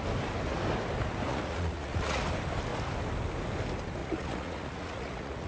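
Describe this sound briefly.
Ocean waves splashing onto a shore.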